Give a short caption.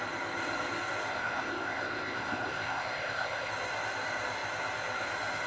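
Metal lathe parting off a steel bar with a carbide insert in a homemade parting tool holder.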